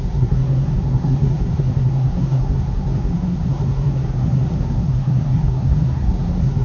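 2016 Ford Mustang Shelby GT350's 5.2-litre flat-plane-crank V8 idling steadily, heard from inside the cabin.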